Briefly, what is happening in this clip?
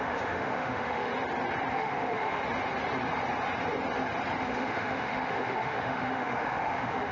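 SRT Red Line electric commuter train (Hitachi AT100) running: a steady hum and rolling noise heard from inside the carriage.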